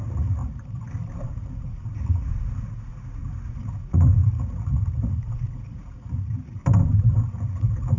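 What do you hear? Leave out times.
Wind rumbling and buffeting on the microphone of a camera mounted on an outrigger canoe, with water noise from the moving canoe.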